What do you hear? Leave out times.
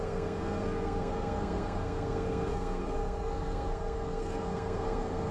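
Tracked skid loader's diesel engine running steadily under load, with a steady high tone over the engine's drone, as the machine spreads and smooths dirt.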